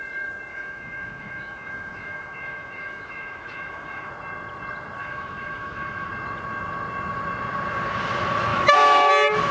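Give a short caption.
A heavy freight train approaching and passing. First come steady high ringing tones that grow louder as it draws near.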